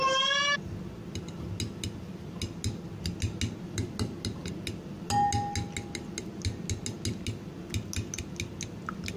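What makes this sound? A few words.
cat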